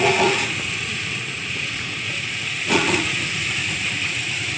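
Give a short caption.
Marinated goat meat frying in a large pot of hot margarine over a wood fire, a steady sizzle as the meat sears.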